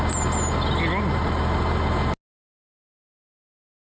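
Massey Ferguson tractor engine idling with a steady low hum, with a few small bird chirps and a brief voice about a second in. The sound cuts off abruptly a little over two seconds in, leaving silence.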